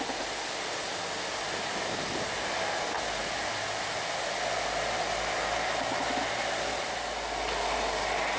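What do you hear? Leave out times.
Heavy loaded diesel cargo trucks driving past on the road: a steady engine and tyre drone with a low rumble that swells and fades as trucks go by, and a few sharp clicks.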